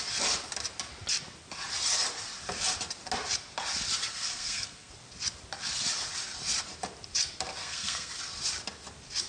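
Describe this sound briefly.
Body filler and hardener being mixed on a metal mixing board: a spreader scraping and smearing the filler across the sheet in many short, uneven strokes.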